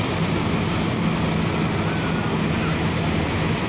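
A moving bus's engine hums steadily under even road and wind noise.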